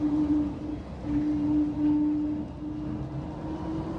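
DFW Skylink automated people-mover train running, heard from inside the car: a steady motor whine over the rumble of the ride, edging up in pitch near the end.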